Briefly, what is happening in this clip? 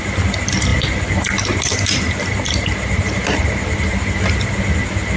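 Cooked green mussel shells clicking and clattering as they are handled, prised open and dropped, with wet sounds of the meat being sucked from the shells.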